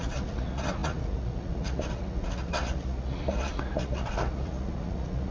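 Sharpie fine-point marker writing on paper: a run of short, irregular strokes as words are written out.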